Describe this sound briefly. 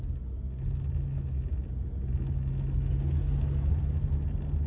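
Car engine and road noise heard from inside the cabin while driving, a steady low rumble.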